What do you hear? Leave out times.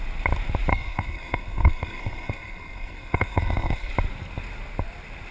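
Water rushing and splashing along the hull of a small sailing dinghy under way, with scattered sharp knocks and clicks coming in short clusters.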